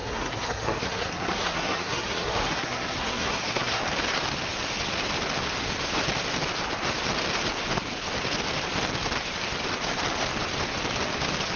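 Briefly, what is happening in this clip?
Heavy wind noise buffeting the microphone of a handlebar-mounted camera on a fast downhill e-bike ride: a loud, steady rush.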